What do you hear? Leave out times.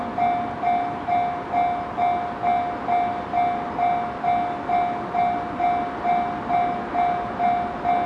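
JR 485-series electric limited express passing.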